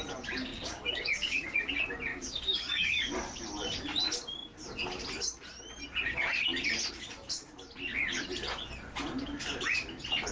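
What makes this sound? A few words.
birds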